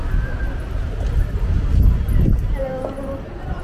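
Street ambience under a stone archway: footsteps on stone paving and people talking in the background, over a low rumble that swells a little past halfway.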